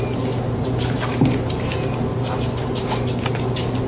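A piglet suckling on a baby bottle: soft, irregular little smacking clicks, with one louder low thump about one and a half seconds in.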